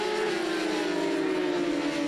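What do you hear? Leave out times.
Two superbike racing motorcycles running hard at high revs, the engine note climbing a little.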